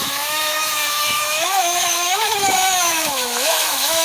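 Fei Lun FT012 RC racing boat's water-cooled brushless motor whining as the boat speeds across the water, its pitch climbing and then dipping as the throttle and course change.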